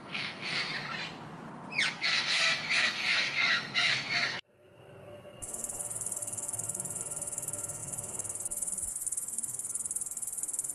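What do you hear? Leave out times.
Parrots calling: bursts of rapid, harsh, chattering squawks with short pauses between them.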